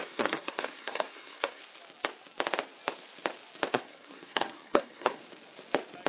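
Fireworks display: shells and comets bursting in an irregular rapid string of sharp bangs, about three or four a second, with a quick cluster of cracks about two and a half seconds in, over a steady hiss between the reports.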